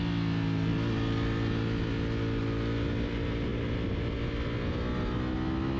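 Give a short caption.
Ducati Panigale V4 SP2's V4 engine pulling under load.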